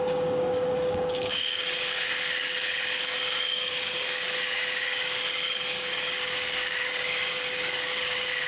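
Cordless drill running at a steady pitch, spinning a square-section ash stick while 60-grit sandpaper held against it sands it round into an 8 mm dowel. The hiss of the sanding joins the motor about one and a half seconds in, and both stop suddenly near the end.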